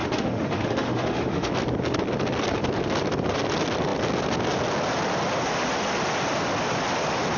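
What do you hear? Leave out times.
Wind rushing over the microphone of a camera mounted on a moving motorcycle, a steady dense rush, with the motorcycle's engine running steadily underneath.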